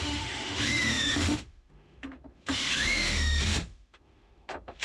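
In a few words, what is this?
power drill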